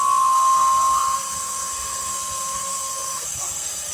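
Servo motor driven by an MTS AC-10-S servo amplifier, whining at a steady pitch as it runs, louder for the first second and a half. About three and a half seconds in the whine falls in pitch and fades as the motor slows down.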